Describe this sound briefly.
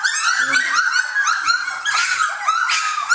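A litter of three-week-old Jamthund (Swedish Elkhound) puppies whining and squealing together in a constant chorus of overlapping high-pitched cries. The pups are crying for their mother, who comes in to nurse them.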